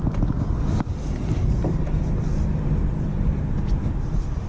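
Wind buffeting the microphone as a loud, steady low rumble, with a faint steady hum underneath and a sharp click about a second in.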